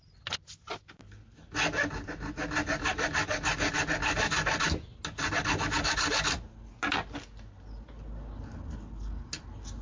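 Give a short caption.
Small metal parts of an old battery cell tester being taken apart by hand.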